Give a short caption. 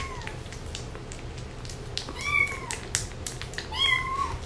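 Kitten mewing over and over.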